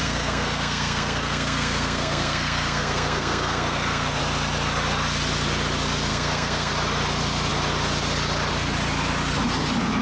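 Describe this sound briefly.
Gas pressure washer with a Honda GX200 single-cylinder engine running steadily, with the hiss of the high-pressure spray striking the tractor's tyres and rims.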